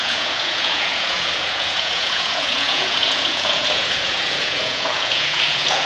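Water running steadily from the sacred spring's taps into a marble trough, a continuous even splash.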